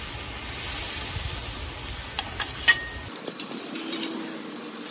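Brussels sprouts sizzling on a hot steel griddle top while metal spatulas scrape across the steel and scoop them up, with a few sharp metal clicks about two and a half to three seconds in and more taps after.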